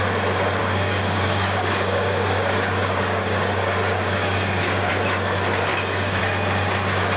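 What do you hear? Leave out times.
Borewell drilling rig running steadily under power, a continuous loud machine noise with a deep, even hum that never lets up.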